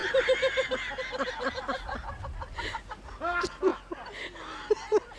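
A person's voice making a quick run of short pulses, about five a second, then a few separate rising and falling vocal sounds.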